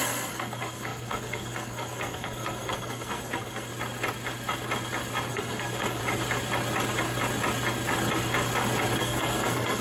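Woodruff key cutter in a Logan 922 lathe's spindle milling a keyseat into a steel shaft: a regular tick of the cutter's teeth biting, about four or five a second, over the steady hum of the lathe motor, the ticks growing louder toward the end.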